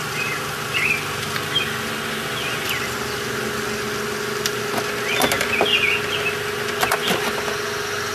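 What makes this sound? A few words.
plastic rivet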